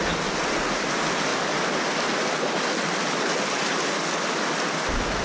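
Steady outdoor rushing noise, an even hiss with no shots or calls in it.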